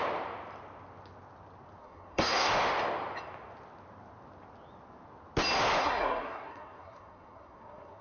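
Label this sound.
pistol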